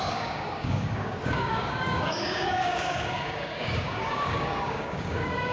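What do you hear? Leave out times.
Basketball being dribbled on a hardwood gym floor among the mixed voices of players and spectators, echoing in a large hall.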